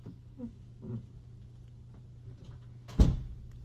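A single sharp loud knock about three seconds in, from equipment being handled while a classroom document camera is set up. A few faint short rising-and-falling sounds come before it.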